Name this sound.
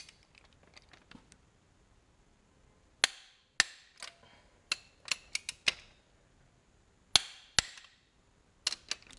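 torque wrench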